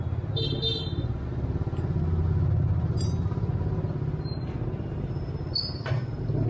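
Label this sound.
traffic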